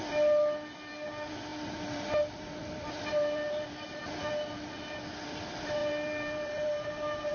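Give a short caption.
CNC router spindle running with a steady high whine while its bit carves a relief pattern into a wooden board, over the hiss of cutting.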